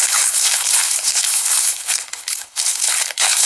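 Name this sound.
chip bag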